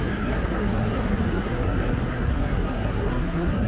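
Steady low rumble of street traffic: the general hum of a busy city street, with no single sound standing out.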